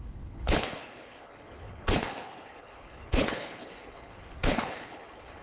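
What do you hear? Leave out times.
Yugoslavian SKS semi-automatic rifle firing 7.62×39 rounds.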